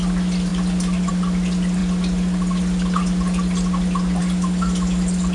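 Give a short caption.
A steady low hum, one constant tone with a fainter higher one above it, with faint light ticks from a plastic lotion bottle being turned in the hand.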